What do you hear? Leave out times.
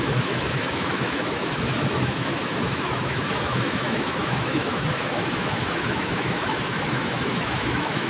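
Steady rush of water pouring out of a road culvert into a beaver pond, the flow freed by clearing a beaver blockage.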